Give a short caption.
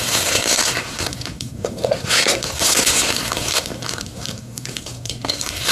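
Tissue paper crinkling as a small wooden box is handled on it, with scattered sharp clicks and knocks as the box's metal latch is worked and the lid opened.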